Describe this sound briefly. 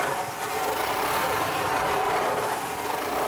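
Fingernails scratching in circles on the lid of a corrugated cardboard pizza box, a dry rasp that swells and fades with each circle.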